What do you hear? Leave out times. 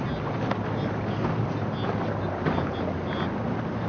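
Motorboat engine running steadily over wind on the microphone and water noise.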